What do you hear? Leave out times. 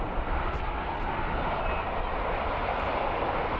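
Boeing 737 MAX 8's CFM LEAP-1B turbofan engines during the landing rollout just after touchdown.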